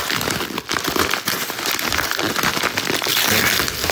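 Yellow paper mailer envelope being pulled open and handled by hand: a dense, irregular stream of paper crinkling and crackling.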